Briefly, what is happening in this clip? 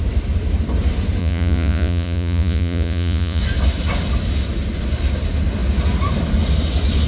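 Freight train cars rolling past: hoppers, a flatcar of wrapped lumber and tank cars. A steady low rolling noise with occasional sharp wheel clicks over the rails.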